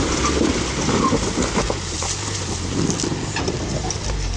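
Nissan Patrol 4WD engine running at low revs as it crawls over rough, steep ground, with scattered cracks and knocks throughout.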